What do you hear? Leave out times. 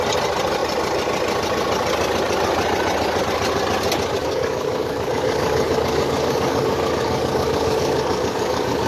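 Old farm tractor's engine idling steadily, just after being started.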